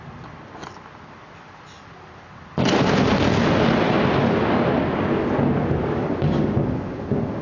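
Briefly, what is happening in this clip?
Thunderclap from a lightning strike.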